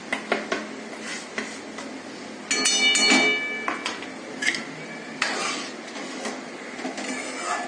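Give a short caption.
Metal spoon and ladle clinking and scraping against a metal kadhai while salt is stirred into thick pav bhaji. The utensils knock against the pan several times.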